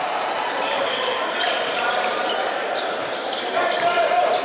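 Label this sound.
basketball game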